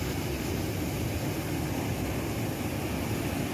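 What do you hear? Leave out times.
Rough sea surf crashing and churning against rocks, with wind buffeting the microphone. The sound shifts suddenly in level several times.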